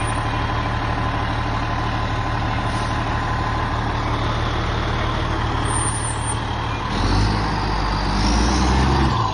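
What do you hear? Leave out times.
Fire engine's diesel engine running steadily close by.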